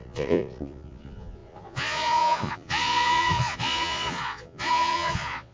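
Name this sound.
power tool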